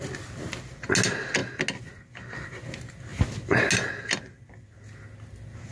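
Metal clicks and clunks of a wrench working the bolts on a car's front brake caliper, in two short bursts, a little over half a second in and again about three and a half seconds in, with a single sharp click between them.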